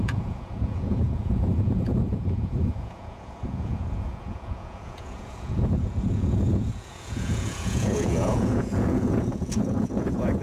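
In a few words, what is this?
RC helicopter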